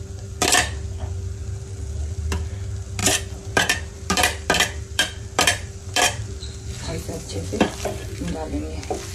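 A string of sharp utensil clinks, about eight in the first six seconds. Then a metal spatula stirs and scrapes mashed potato and green peas in a clay pot, over a faint steady hum.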